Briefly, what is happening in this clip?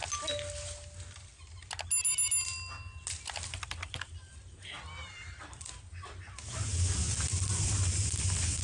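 Wood fire of branches crackling in a tandoor's firebox.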